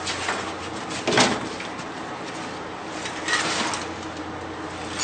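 A few scattered knocks and rustles of things being moved and handled in a cluttered shop, over a steady low hum; the sharpest knocks come about a second in and just before the end.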